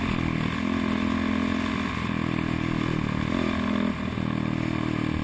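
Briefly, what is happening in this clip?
Suzuki LT-R450 quad's 450cc single-cylinder four-stroke engine running hard under the rider, its pitch rising and falling as the throttle is worked.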